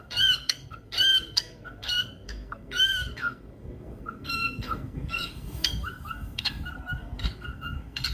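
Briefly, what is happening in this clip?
Pet cockatiel singing.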